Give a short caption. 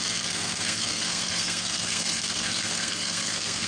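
Kitchen faucet running steadily into a stainless steel sink, the water splashing over hands rinsing a crab.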